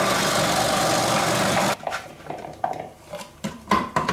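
Small electric food processor running with a grating disc, shredding carrot chunks with a steady whirr, which cuts off abruptly about two seconds in. After that come scattered sharp plastic knocks and clicks as the processor's feed tube and lid are handled.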